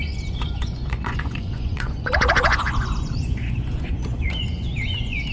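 Small birds chirping over and over in short, quick calls, with a louder, rapid rattling burst about halfway through.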